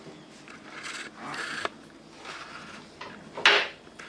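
Table knife sawing through a cooked pork steak and scraping on a wooden cutting board: a few short rasping strokes and a sharp tick. A brief, louder rush of noise comes about three and a half seconds in.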